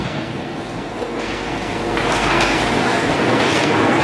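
Indoor ice rink during a hockey game: a knock at the very start, then a steady wash of rink noise that grows louder about two seconds in, with a few sharp scrapes or knocks.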